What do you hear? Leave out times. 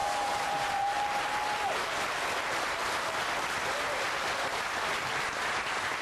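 Audience clapping and cheering loudly and steadily.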